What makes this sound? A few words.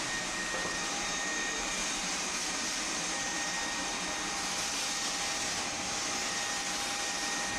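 paint sprayer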